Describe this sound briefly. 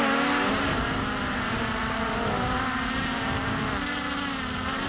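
Hubsan X4 H501S quadcopter's motors and propellers buzzing in flight, heard close-up from a camera strapped to the airframe. The pitch shifts up and down with throttle changes.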